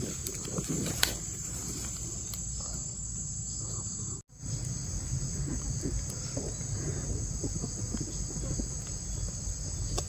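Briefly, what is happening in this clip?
Steady high-pitched insect chorus, with faint low rustles and scrapes beneath it.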